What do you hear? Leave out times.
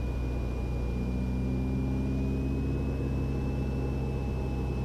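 Single-engine Mooney's piston engine and propeller droning steadily in the cockpit on final approach.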